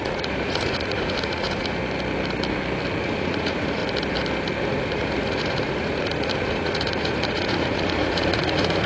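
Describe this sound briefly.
Motorcycle engine running at road speed with heavy wind and road noise on a bike-mounted camera, the engine note rising and falling a little through the curves.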